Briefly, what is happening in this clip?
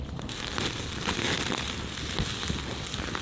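Wood campfire crackling, with sharp irregular pops over a steady hiss.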